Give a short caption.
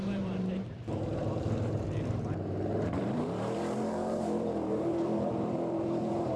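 Mud truck engines revving hard as the trucks churn through a deep mud pit, with mud and water splashing.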